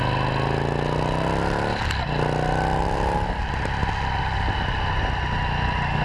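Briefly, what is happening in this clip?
Victory Octane's V-twin engine through an aftermarket exhaust, heard on the move.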